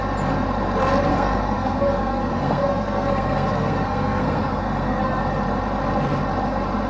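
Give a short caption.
Massey Ferguson 383 diesel tractor engine running steadily at working speed while mowing pasture with a rotary cutter (bush hog).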